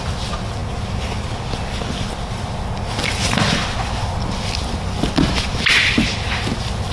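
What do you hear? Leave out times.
Two grapplers rolling on foam mats.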